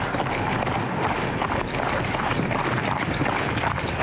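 Running footsteps striking pavement in an uneven beat, with heavy wind rushing over the microphone.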